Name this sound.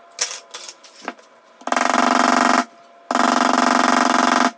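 maul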